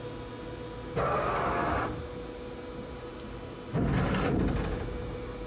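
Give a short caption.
Hardinge GX480 vertical machining center, powered on, with a steady electrical hum.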